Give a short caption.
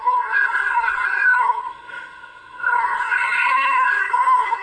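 Domestic cat yowling.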